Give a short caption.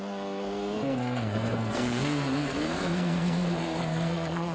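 Rally car engines revving hard as cars pass one after another on a gravel stage, the pitch climbing in steps through upshifts and dropping back, over the hiss of tyres on loose gravel.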